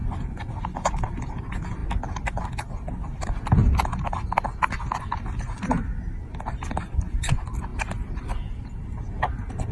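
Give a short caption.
A young monkey eating and handling grapes: irregular wet clicks and smacks of chewing over a low background rumble.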